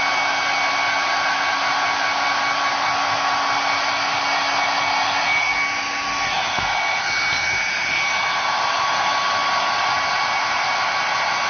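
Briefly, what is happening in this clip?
Hair dryer running steadily, blowing hot air to shrink a new heat-shrink wrap onto a battery.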